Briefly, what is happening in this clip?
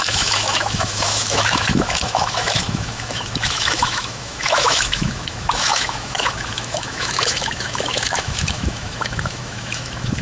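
Hands splashing and sloshing in shallow muddy water while groping for fish, in irregular spells of short splashes with quieter gaps between.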